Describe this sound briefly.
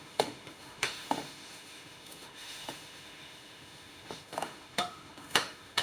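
A metal spoon stirring thick citron pickle in a stainless steel kadai, clinking sharply against the pan several times in two bunches, over a faint steady sizzle of the mixture cooking on high heat.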